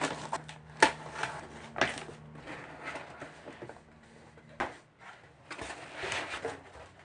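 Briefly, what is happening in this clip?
Plastic wrapping rustling and crinkling as a platform shipping scale is unwrapped and handled, with scrapes and knocks against the desk.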